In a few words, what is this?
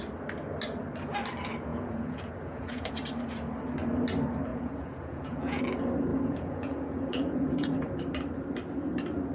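parrot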